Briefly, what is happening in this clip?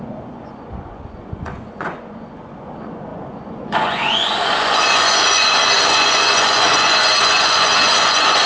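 A few light knocks.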